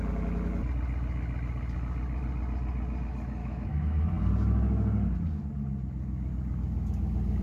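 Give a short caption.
2014 Dodge Ram 1500 pickup's engine running as the truck drives up.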